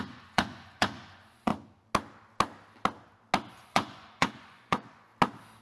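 Rubber mallet striking the aluminium hull of an upturned boat about twice a second to knock off caked ice, each blow ringing briefly in the metal.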